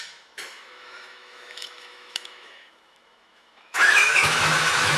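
2005 Victory Vegas V-twin with aftermarket exhaust pipes firing up about three and a half seconds in, then running at a loud, steady, pulsing idle. Before that there are only faint clicks and a short steady hum.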